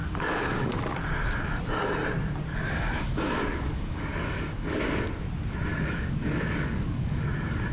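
A paintball player breathing hard and fast behind cover, close to the microphone: a steady run of short in-and-out breaths, about one every half second to a second.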